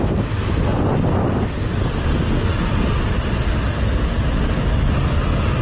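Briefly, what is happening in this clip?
Steady noise of a motorcycle riding at speed in highway traffic: engine, tyres and wind on the bike-mounted camera, with the traffic around it.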